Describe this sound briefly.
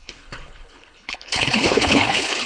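Water splashing as a large fish thrashes in the shallows at the bank.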